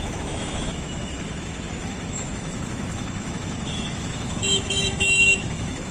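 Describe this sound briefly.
Road traffic running steadily, with vehicle horns honking.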